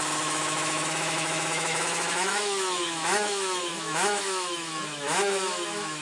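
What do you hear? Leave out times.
Kawasaki Ninja two-stroke drag bike engine, bored up to 155cc, running steadily at a fast idle.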